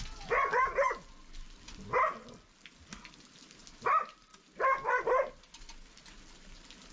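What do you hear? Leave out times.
An animal calling in quick runs of three or four short calls, repeated several times, over rain pattering.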